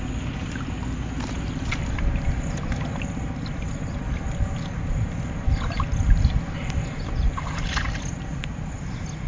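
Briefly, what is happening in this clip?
Shallow muddy water splashing and sloshing as someone wades through it and scoops with a plastic basket, in scattered short splashes.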